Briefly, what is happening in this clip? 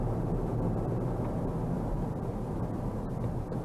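Engine and tyre noise inside the cabin of a Škoda Superb II 3.6 V6 cruising along a road.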